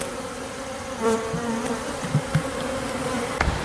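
Honey bees buzzing around an open hive and a newly installed package: a steady hum, swelling and wavering about a second in as a bee passes close. A short low thump sounds near the end.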